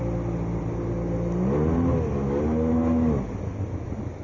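Outboard motor on an inflatable boat running steadily, then revved up twice about halfway through before its sound drops away sharply, with one short rev near the end. Rushing rapids hiss underneath.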